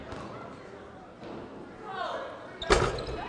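A basketball is dribbled at the free-throw line and shot. About two and a half seconds in there is one loud hit as the ball reaches the rim, over low gym chatter.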